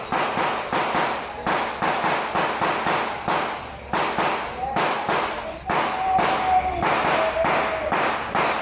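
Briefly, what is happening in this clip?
Strings of firecrackers going off: rapid, uneven sharp cracks that run on without a break, over a background of crowd voices.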